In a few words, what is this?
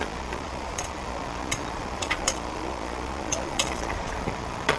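clicks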